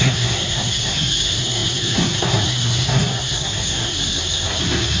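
Cicadas buzzing loudly and steadily over the rumble of a Komatsu excavator's diesel engine running, with a few short knocks.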